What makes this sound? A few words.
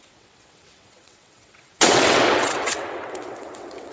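rifle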